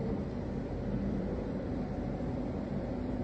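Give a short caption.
Steady low mechanical drone with a constant low hum.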